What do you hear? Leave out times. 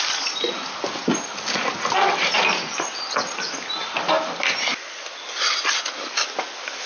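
Dishes and cutlery clinking and knocking as onions are handled and cut with a knife over an enamel bowl.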